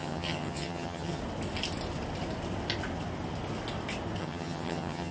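Torrential rain falling: a steady hiss of heavy downpour with scattered sharp drips and splashes at irregular intervals, roughly two a second.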